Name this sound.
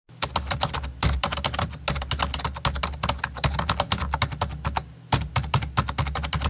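keyboard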